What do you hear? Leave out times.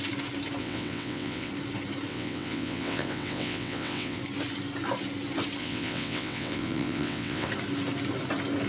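Diced Chinese sausage and garlic sizzling in oil in a wok while a spatula scrapes and stirs, with many short scrapes and clicks over the hiss.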